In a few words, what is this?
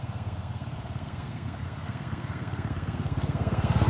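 engine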